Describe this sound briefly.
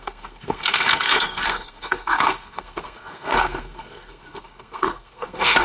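Hand tools and metal parts clinking and clattering in irregular bunches while a line is worked loose in a car's engine bay.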